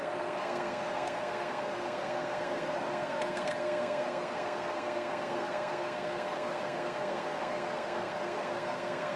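Water-cooled desktop PC running just after power-on: the steady whir of two San Ace radiator fans and a D5 pump, with a steady whine and a lower tone that pulses rapidly.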